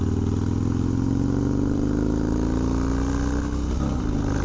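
Harley-Davidson Dyna's Twin Cam V-twin running through a Bassani Road Rage 3 exhaust while riding. Its note rises slowly as the bike pulls, then changes about four seconds in, over steady wind rush.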